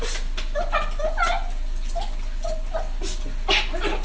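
Small toy poodle whining in a string of short, high-pitched whimpers, over a low steady hum.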